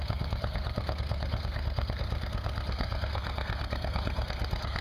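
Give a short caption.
Antique two-cylinder John Deere tractor engine running steadily and loud while pulling a weight-transfer sled.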